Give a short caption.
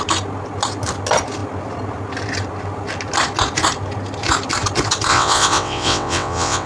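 Kitchen knife chopping cabbage on a cutting board: irregular runs of sharp, light taps.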